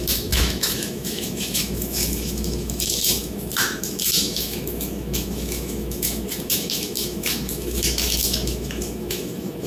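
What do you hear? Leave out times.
Garlic cloves being peeled by hand: faint, irregular crackling and rustling of dry papery skins, with a few sharper snaps.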